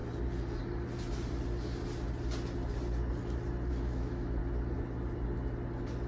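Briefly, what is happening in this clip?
A steady low machine hum runs without change, with a few faint light clicks now and then.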